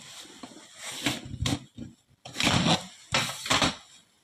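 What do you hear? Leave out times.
Drawing paper and a plastic ruler being handled on a wooden floor.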